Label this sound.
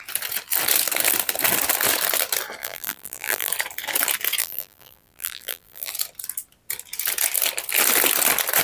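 plastic bag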